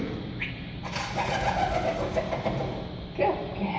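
Pigeon's wings flapping as it flies past a row of microphones, heard through a lecture hall's speakers from a projected video. The flapping runs from about a second in until shortly before the end.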